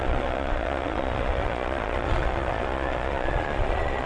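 Steady background noise: a low rumble under an even hiss, with no distinct events.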